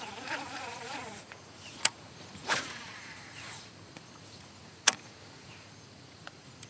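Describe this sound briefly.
A flying insect buzzing close by.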